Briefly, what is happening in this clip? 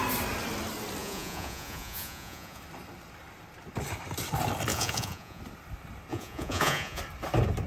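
Mack rear-loader garbage truck running and pulling forward.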